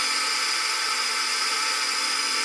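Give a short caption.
Manual metal lathe running with a faint, steady high whir and hiss.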